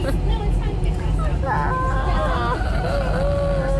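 A baby crying on an airliner: a wavering cry about halfway through, then a long held wail near the end, over the steady low drone of the cabin.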